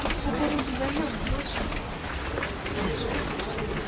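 Indistinct voices of a group of people walking close by, with a low, wavering call in the first second or so.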